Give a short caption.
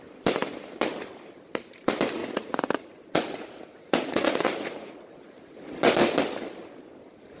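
Aerial fireworks going off in a rapid, irregular series of sharp bangs from launches and bursting shells.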